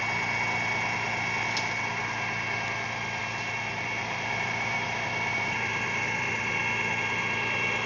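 Fire engine's motor and water pump running steadily to feed a hose line, with a steady high-pitched whine over the engine's hum.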